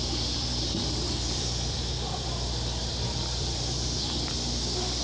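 Steady chorus of insects, a continuous high drone, over a low steady hum, with a faint click about half a second in.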